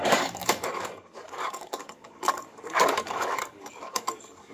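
A fingerboard rolling across a tabletop and ramp, with small wheels rattling in short runs and sharp clacks as the deck and wheels hit the surface, repeated several times.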